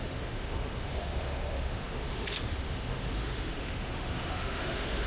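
Outdoor background noise: a steady low rumble with a single short click about two and a half seconds in.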